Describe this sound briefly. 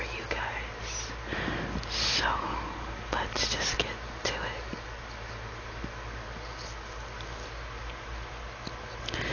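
Tongue ring clicked against the teeth behind a surgical mask as ASMR mouth sounds.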